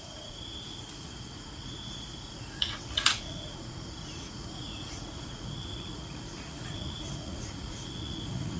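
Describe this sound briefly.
Scattered knocks and taps as a starfruit is handled, peeled along its ridges and cut on a plastic cutting board. Under them, a steady high insect chirping pulses evenly.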